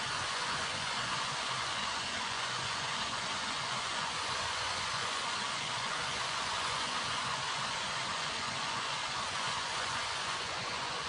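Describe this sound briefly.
Electric drill spinning a wire wheel brush while a small round metal part is held against it to clean it: a steady motor whine with the hiss of wire bristles scrubbing the metal.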